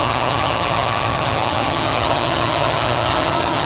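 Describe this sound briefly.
Large diesel farm tractor engines running steadily under heavy load while towing, a low drone with a faint higher whine that wavers slowly in pitch.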